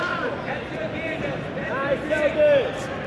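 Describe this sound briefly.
Many overlapping voices shouting and talking over a crowd's chatter, typical of coaches calling instructions to grapplers from the mat side.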